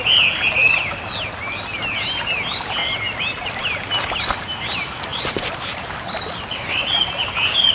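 A chorus of small birds chirping: many short, overlapping rising and falling chirps, high-pitched and continuous, over a faint outdoor hiss.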